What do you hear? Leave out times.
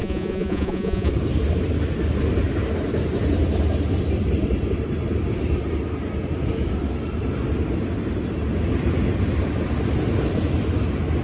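Freight cars (tank cars and covered hoppers) rolling past close by: a steady, loud rumble and rattle of steel wheels on the rails.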